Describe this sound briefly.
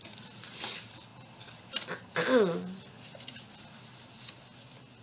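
Hands folding and creasing scored yellow cardstock into a box: irregular paper rustling and crackling with a few sharper clicks as the folds are pressed.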